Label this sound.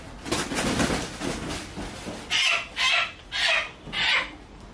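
chicken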